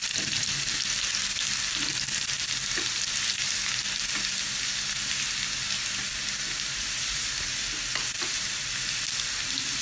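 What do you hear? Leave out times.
Finely chopped garlic sizzling steadily in hot oil in a small pan, frying until it browns for a garlic tadka. Now and then a spoon clicks against the pan as it is stirred.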